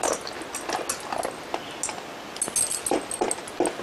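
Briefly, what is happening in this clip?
Doberman crunching dry kibble from a stainless steel bowl, with small clicks of food and teeth against the metal.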